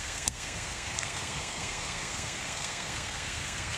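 Steady rain falling on shallow water running over a paved path, an even hiss with no breaks.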